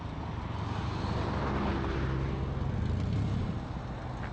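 A car engine running close by, with a steady low hum and a rushing noise that swells and fades around two seconds in.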